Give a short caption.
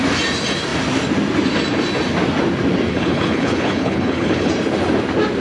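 Freight train of covered grain hopper cars rolling past: a steady rumble and rattle of wheels on rail.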